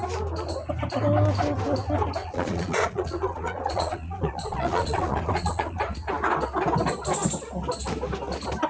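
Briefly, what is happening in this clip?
A large flock of chickens clucking and calling, many birds at once in overlapping, irregular calls.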